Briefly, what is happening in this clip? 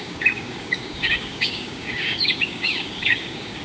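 Small birds chirping and calling in quick, short notes, many overlapping into a dense chorus, over a steady low background noise.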